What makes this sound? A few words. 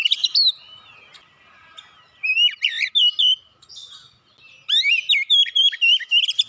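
magpie-robin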